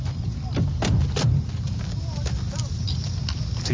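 Steady low background rumble with a few sharp knocks: one at the start, two about a second and one and a half seconds in, then fainter clicks.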